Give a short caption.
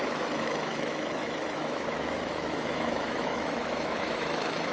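Medical helicopter running on the pad with its rotor turning.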